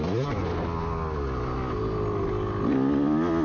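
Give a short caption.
Yamaha YZ250 two-stroke motocross bike being ridden hard on a track, its engine note sweeping up and down again and again with throttle and gear changes.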